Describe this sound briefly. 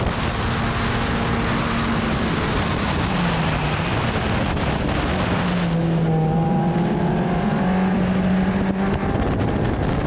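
750 Formula racing car at full racing speed, heard from its own open cockpit: its engine note under a heavy rush of wind on the microphone.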